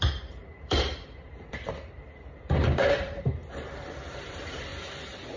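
Kitchen utensils knocking and clattering against a pan and the countertop, four or five separate clanks, then a steady faint hiss for the last couple of seconds.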